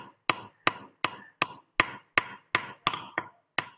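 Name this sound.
hammer and chisel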